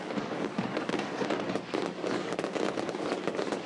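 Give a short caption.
Fireworks and firecrackers going off non-stop: a dense, continuous crackle of many overlapping bangs and pops with no pause.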